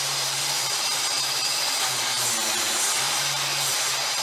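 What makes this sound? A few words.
power tool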